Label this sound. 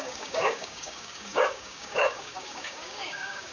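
dog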